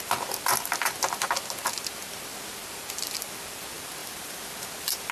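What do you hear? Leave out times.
Spring clamps and small bar clamps being released and set down on a wooden workbench: several groups of sharp clicks and clatters with quiet gaps between.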